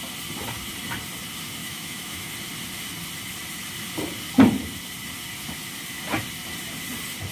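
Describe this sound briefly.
Wooden offcuts and slabs knocking and clattering as they are tossed into and stacked in a pickup truck's load bed, about a dozen separate knocks spread irregularly, over a steady high hiss.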